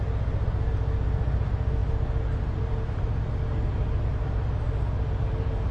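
Steady low rumble of a docked cruise ship's machinery running, with a faint steady hum above it.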